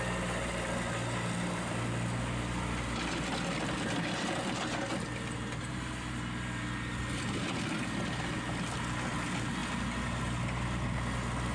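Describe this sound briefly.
1999 Kubota B2400 compact tractor's three-cylinder diesel engine running hard as the tractor is driven about in snow.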